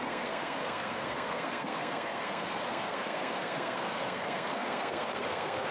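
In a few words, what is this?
creek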